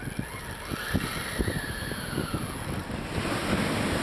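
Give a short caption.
Wind buffeting the microphone over the wash of breaking surf, a steady rumbling noise.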